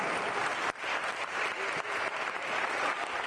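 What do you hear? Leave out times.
Audience applauding: a dense patter of many hands clapping.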